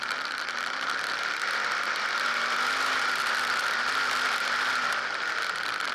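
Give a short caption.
A 360 sprint car's V8 engine at racing speed, heard on board.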